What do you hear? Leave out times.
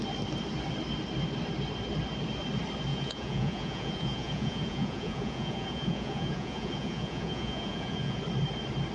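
Kinkisharyo P3010 light-rail car heard from inside while running at speed: a steady rumble of wheels on rail and running noise, with a thin, steady high whine.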